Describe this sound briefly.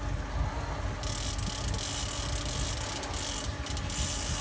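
Wind buffeting the phone's microphone over the steady running of a boat's engine and the wash of choppy water.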